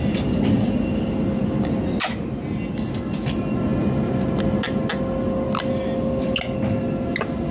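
Rose-ringed parakeet moving and feeding in a wire cage: a handful of short, sharp clicks scattered over several seconds, over a steady background hum.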